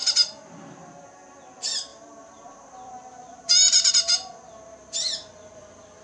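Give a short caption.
Female prenjak, a small songbird, calling in a cage.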